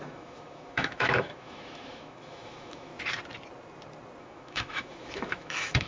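Hands handling small parts and a roll of tape on a work table: scattered clicks and rustles, a louder clatter about a second in, and a quick run of clicks near the end.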